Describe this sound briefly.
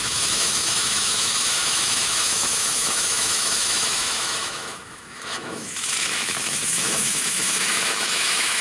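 Feistel Sternkreiselfontäne ground firework fountain hissing loudly as it sprays sparks.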